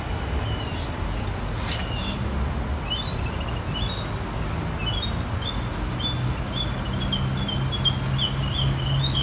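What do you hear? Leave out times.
Songbirds chirping in quick runs and trills, with pauses between the runs, over a steady low background rumble.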